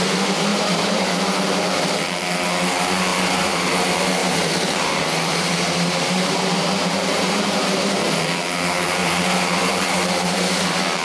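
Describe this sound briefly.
Several quarter midget race cars running laps, their small engines buzzing together in a dense, overlapping drone that rises and falls in pitch as the cars accelerate and pass.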